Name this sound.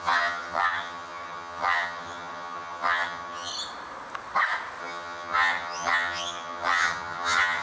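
dog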